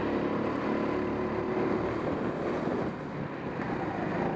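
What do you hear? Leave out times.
Racing go-kart engine heard from onboard, running hard with its pitch rising and falling as the kart accelerates and lifts through the corners of the track.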